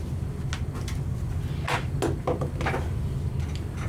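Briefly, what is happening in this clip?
Handling noise: scattered rustles and short clicks.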